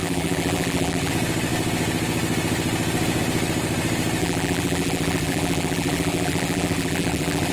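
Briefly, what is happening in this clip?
Large band sawmill running and cutting lengthwise through a pine log: a steady, loud machine drone from the saw's drive under the hiss of the blade in the wood, unchanged throughout.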